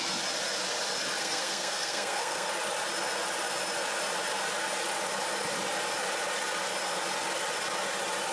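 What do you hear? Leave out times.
Homemade gas turbine running at speed, a loud rushing roar with a steady high-pitched whine.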